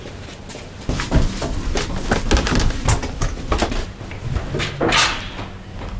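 Footsteps with scattered knocks and rustles from about half a second in, then a wooden cabinet door being handled near the end.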